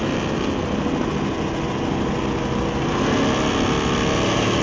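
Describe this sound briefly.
Donzi performance powerboat engines running hard at speed, a steady, loud drone.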